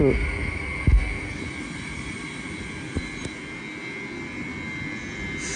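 SNCF Île-de-France electric multiple unit running alongside the platform, giving a steady high whine over a low rumble. A single low thump comes about half a second in.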